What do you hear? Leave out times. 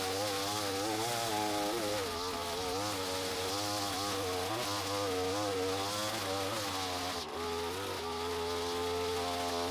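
Small gasoline lawn-equipment engine running under load, its pitch wavering as it works. It breaks off briefly several times.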